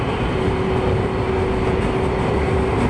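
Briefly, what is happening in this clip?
Steady running noise of a 223-series electric train in motion, heard from on board: an even rumble of wheels on rail with no change in speed.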